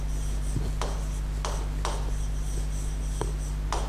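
A pen writing on the screen of an interactive display board, with several sharp taps as the pen strokes land, over a steady low electrical hum.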